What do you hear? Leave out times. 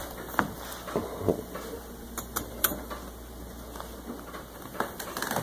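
Stainless steel bowl of dry kibble handled and set into its wire stand beside a steel water bowl: irregular clicks and knocks of metal and kibble.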